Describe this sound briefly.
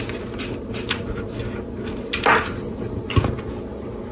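Plastic LEGO Technic pieces clicking and rattling as they are handled, pulled and pushed into place.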